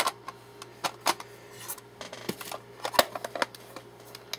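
Light clicks and taps of a makeup palette being closed and handled, a scattering of small knocks about a second apart.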